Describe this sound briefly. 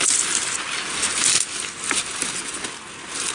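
Grass and dry stems rustling and crackling in irregular spells as they are brushed past and pushed aside by hand.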